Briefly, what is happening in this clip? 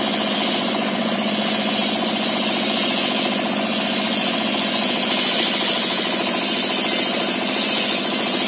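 Dompeng single-cylinder diesel engine running steadily with a fast, even chugging, driving a belt-driven circular saw table.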